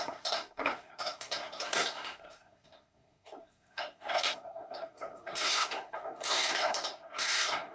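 Metal knocks and clicks as a PAR 56 lighting can is fitted onto a lighting stand's bar, with one sharp knock about one and a half seconds in. From about halfway, a hand ratchet tightens the can's mounting-clamp bolt in repeated rasping strokes, roughly one a second.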